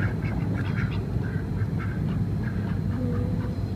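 Several white domestic ducks quacking softly, a quick run of short quacks that goes on without a break.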